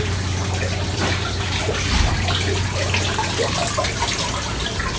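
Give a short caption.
Steady running water trickling.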